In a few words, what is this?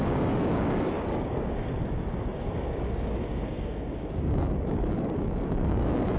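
wind noise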